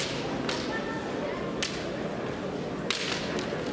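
Bamboo kendo swords (shinai) clacking sharply against each other four times at irregular intervals as two fencers spar at close range, in a reverberant hall.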